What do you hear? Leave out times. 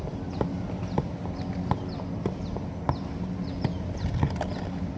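Soccer ball being juggled with the feet.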